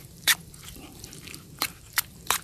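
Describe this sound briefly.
A metal spoon stirring thick vegetable stew in a stainless steel camping pan. It makes about ten short, irregular scrapes and clinks against the pan.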